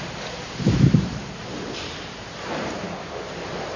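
People sitting down on chairs: a brief low thump about a second in, then steady shuffling and rustling.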